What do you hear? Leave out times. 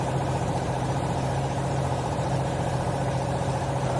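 Vertical hydraulic clothes baler's pump motor running steadily.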